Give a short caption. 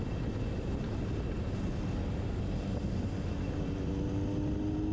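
Honda CB750 K0's air-cooled inline-four running through a Delkevic stainless 4-into-1 exhaust with a megaphone silencer, heard from the rider's seat on the move.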